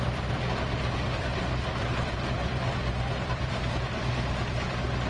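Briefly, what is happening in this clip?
Belt-driven threshing machine running at steady speed as wheat bundles are fed into it, powered by a flat belt from an Advance-Rumely steam traction engine: a constant mechanical drone with a low hum underneath.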